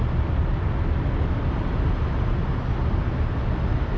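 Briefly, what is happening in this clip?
City street traffic: cars driving through an intersection, a steady wash of engine and tyre noise.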